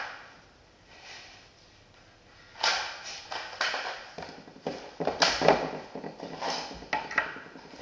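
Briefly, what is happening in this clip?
Cardboard model rifle being handled: scattered knocks, taps and scraping of its cardboard parts.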